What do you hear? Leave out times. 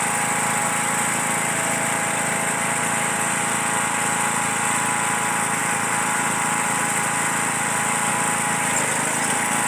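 A John Deere riding lawn tractor's engine running steadily under load while it tows a person on a board.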